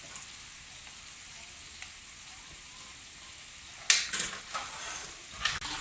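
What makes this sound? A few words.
frying oil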